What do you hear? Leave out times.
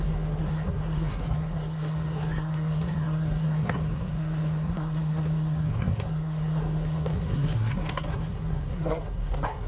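Nissan Patrol GQ four-wheel drive's engine running steadily while driving off-road.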